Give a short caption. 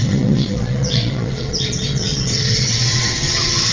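Small birds chirping in a quick series of short calls, over a steady low hum.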